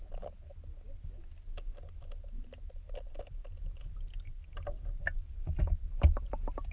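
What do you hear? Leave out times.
Muffled water noise heard through an underwater camera housing.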